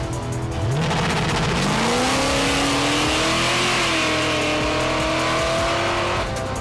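Car engine revving up hard, its pitch climbing quickly and then held high for about five seconds under a loud rush of exhaust and tyre noise, then cutting off suddenly near the end.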